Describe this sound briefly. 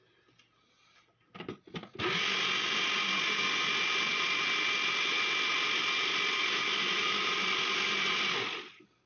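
Personal bullet-style blender running steadily, pressed down on its motor base as it purées pesto, with a high steady whine over the whir.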